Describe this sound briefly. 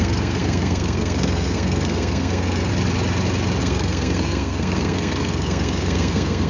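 Steady low hum of the electric stirrer motor on a stainless steel calf-milk mixing tank, with water running into the tank.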